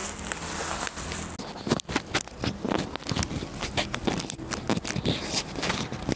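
Plastic bubble wrap rustling as it is pulled open by hand: a steady rustle at first, then dense, irregular crackles and taps from about one and a half seconds in.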